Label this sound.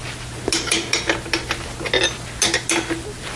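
metal hardware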